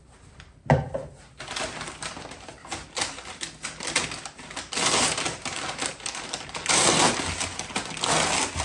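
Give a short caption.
A brown paper bag rustling and crinkling as it is handled, in two long stretches, with a few sharp knocks of a plant pot set down on a hard surface.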